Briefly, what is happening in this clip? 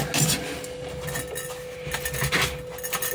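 Aluminium tube being bent by gloved hands around a glass wine bottle: faint rubbing and creaking.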